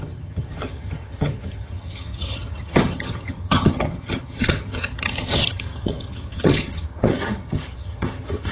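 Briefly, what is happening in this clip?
Dough being cut with a metal scraper and rolled into balls by hand on a floured wooden board: scattered soft taps, pats and knocks.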